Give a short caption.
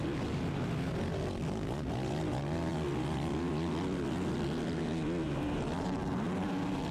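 A race quad's engine heard from onboard, revving hard and falling back over and over as the pitch climbs and drops through the gears and corners.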